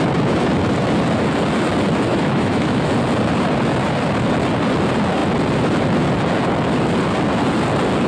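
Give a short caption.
Heavy storm surf breaking onto a rocky shore and washing through the rocks.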